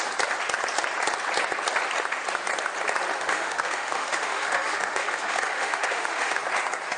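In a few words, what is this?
applause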